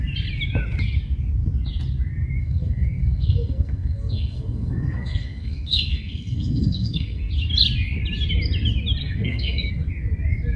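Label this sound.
bird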